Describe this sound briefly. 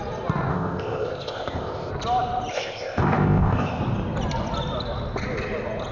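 Volleyball being played on a wooden gym floor: the ball is struck and bounces, shoes squeak, and players call out.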